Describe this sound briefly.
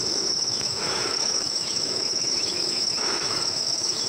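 Steady high-pitched chorus of insects trilling without a break.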